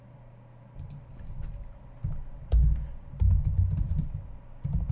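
Typing on a computer keyboard: an irregular run of key clicks with dull thuds, starting about half a second in.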